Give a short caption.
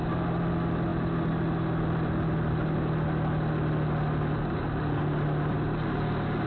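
CFMOTO 650MT motorcycle's parallel-twin engine running under way, its pitch shifting up and down a few times with the throttle. Heavy wind rush is heard over the bike-mounted camera.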